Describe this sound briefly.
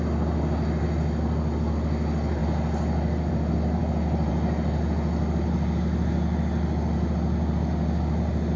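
Boat engine running steadily, a low even drone that neither rises nor falls.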